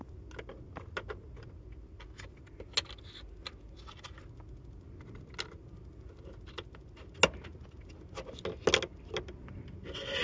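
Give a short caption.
Scattered light clicks, taps and scrapes of plastic Lexus remote key fob shells and a metal key blade being picked up and set down on a wooden workbench while a broken fob casing is swapped.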